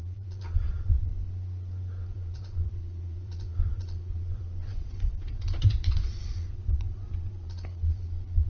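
Scattered clicks of a computer mouse and keyboard, including a few keystrokes typed, over a steady low hum.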